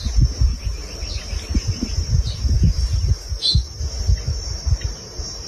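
Outdoor field ambience: a steady high insect buzz with short, falling bird chirps, over an irregular low rumble.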